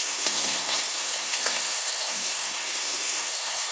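Potato fries deep-frying in hot oil: a steady sizzle with a few faint crackles.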